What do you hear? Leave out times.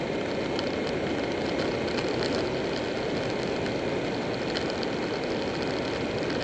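Buell 1125R motorcycle riding at a steady speed: its 1125 cc V-twin engine runs evenly under a constant rush of wind and road noise.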